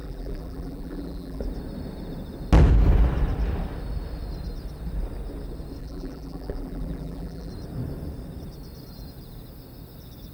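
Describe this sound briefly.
Aerial firework shells bursting overhead.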